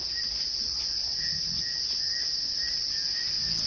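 Steady, high-pitched chorus of crickets, with faint short chirps repeating about three times a second from about one and a half seconds in.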